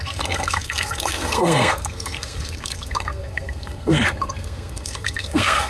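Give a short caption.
Water dripping and trickling, broken by scattered light splashes and small plops, several of which slide quickly downward in pitch.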